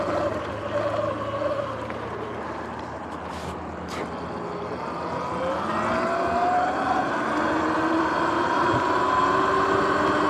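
Sur-Ron X electric dirt bike riding along, its motor whining over tyre and wind noise, the whine rising in pitch in the second half as the bike speeds up. Two brief knocks about three and a half seconds in.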